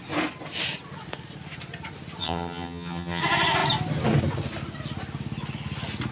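Domestic cat meowing, a short call about two and a half seconds in and then a louder, rougher meow just after, over a low, steady, rapidly pulsing hum.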